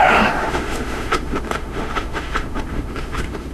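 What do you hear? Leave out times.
A person eating close to a microphone: chewing and biting mouthfuls of marinated-salmon rice bowl and beef bulgogi hot pot, with scattered small clicks and a few louder mouth sounds.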